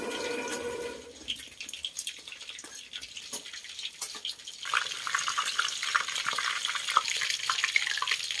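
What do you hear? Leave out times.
Tomato wedges sizzling in hot oil in a wok.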